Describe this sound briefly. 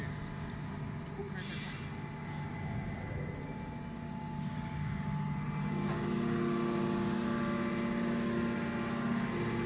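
Steady hum of a 1,600-ton aluminium extrusion press's hydraulic system running under test.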